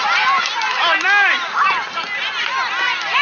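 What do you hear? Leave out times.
Overlapping, indistinct shouts and calls from several high voices, unintelligible at a distance, coming and going throughout.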